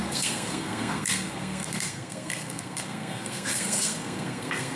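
People eating cooked lobster by hand: scattered short cracks and clicks of shell being bitten and pulled apart, with chewing, about one every second.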